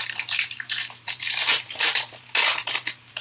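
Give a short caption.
A foil trading-card pack being torn open and crinkled by hand.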